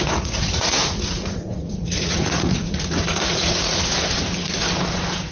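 Clear plastic shrink-wrap being pulled off a cardboard box, crinkling and crackling, loudest about half a second in.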